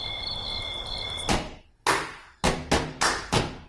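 Insects trilling steadily in a high, pulsing tone, cut off abruptly about one and a half seconds in. Then come sharp hand claps in an uneven rhythm, five of them, each with a short ringing tail.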